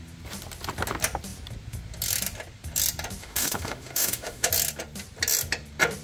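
Ratcheting combination wrench tightening a nylon-insert lock nut onto a bolt: repeated short runs of metallic ratchet clicks as the wrench is swung back and forth, about one stroke every half second to second.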